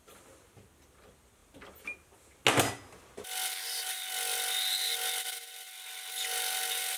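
Small metal lathe starting up about three seconds in after a sharp clack, then running with a steady motor tone while the tool cuts the face of a cast brass hammer head, a continuous hissing cut. Before that, a few light knocks of hand work at the chuck.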